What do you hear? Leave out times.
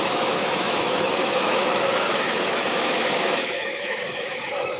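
Handheld hair dryer blowing on wet hair.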